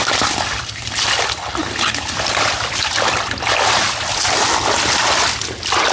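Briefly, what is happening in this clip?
Shallow muddy water being churned by wading legs and hands groping through mud and water hyacinth: irregular splashing and sloshing.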